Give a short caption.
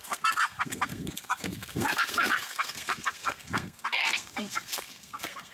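A chicken squawking in several loud bursts, with footsteps through grass and leaves.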